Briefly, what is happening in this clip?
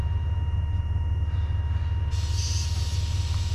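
ED45 electric locomotives standing in the yard: a steady low rumble with thin, steady high electrical tones and a few faint clanks.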